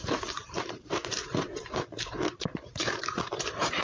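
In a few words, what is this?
ice chewing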